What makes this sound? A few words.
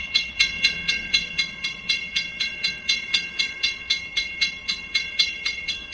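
crossing bell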